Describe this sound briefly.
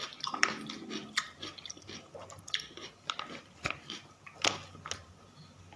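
Mukbang eating sounds: a person chewing and biting a meal of rice and grilled chicken.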